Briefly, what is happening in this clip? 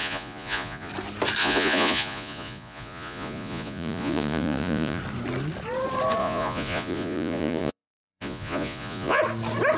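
Blue Lacy herding dogs barking and whining as they push longhorn cattle, with cattle lowing now and then.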